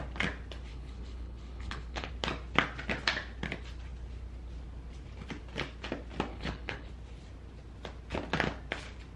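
A deck of oracle cards being shuffled and handled by hand: clusters of quick, papery clicks and flicks with short pauses between them.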